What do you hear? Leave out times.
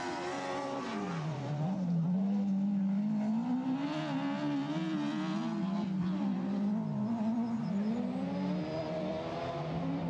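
Autocross race car engines on a dirt track, revving hard and dropping back again and again as the cars accelerate, shift and lift through the corners.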